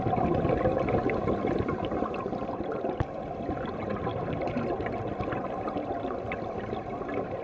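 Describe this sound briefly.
Underwater ambience of a scuba dive: steady bubbling and hiss from divers' exhaled air.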